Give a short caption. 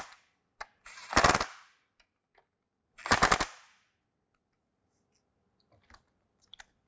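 Hand tools and metal parts being worked on a GM 3.6L V6 as the timing chain tensioner is fitted: scattered sharp metallic clicks and clinks, with a few short ratchet-wrench rattles, separated by quiet pauses.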